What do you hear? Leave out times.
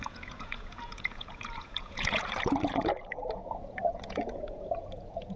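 River water splashing at the surface.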